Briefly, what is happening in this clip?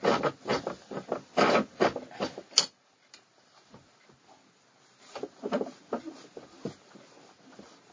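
Metal transmission parts being handled by hand: a toothed input-shaft gear assembly knocking and rubbing against metal.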